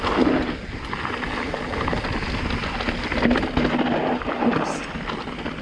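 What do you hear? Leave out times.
Santa Cruz Megatower enduro mountain bike descending a rocky trail at speed, recorded raw on a bike- or helmet-mounted action camera. Tyres rumble over dirt and stones while the bike rattles and knocks with each hit, in a steady stream of irregular clacks.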